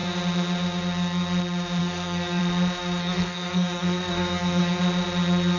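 Quadcopter drone's electric motors and propellers running in a steady hover, a loud even hum with a thin high whine above it, heard through the drone's own onboard camera microphone.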